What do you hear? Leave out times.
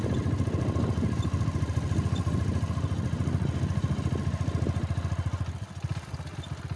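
Motorcycle engine running steadily while riding.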